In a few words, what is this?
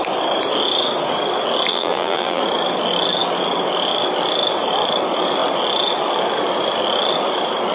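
animal call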